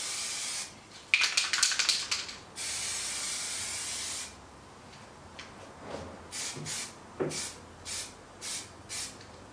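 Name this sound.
spray can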